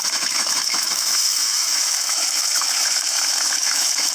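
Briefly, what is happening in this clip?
Frozen crinkle-cut fries deep-frying in hot oil in a cast iron skillet: a loud, steady hiss of vigorous bubbling with scattered small crackles.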